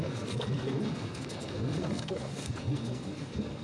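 A pigeon cooing over a low murmur of people's voices.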